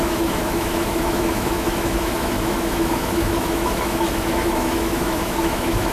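Steady background hum and hiss with one constant mid-low tone, room noise picked up by the microphone while nobody speaks.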